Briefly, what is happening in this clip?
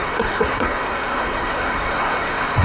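Irregular wooden knocks.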